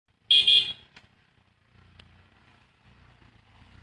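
A brief, loud, shrill burst about half a second in, then, from about two seconds in, the faint low rumble of a motorcycle engine as the bike climbs a dirt path out of the stream.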